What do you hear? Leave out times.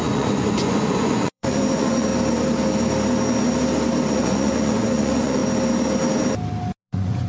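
Steady low drone of a ship's engine, heard on deck while under way. The sound cuts off abruptly a few times at edits.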